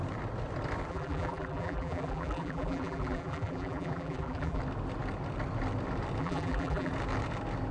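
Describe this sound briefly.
A moving car's road and engine noise.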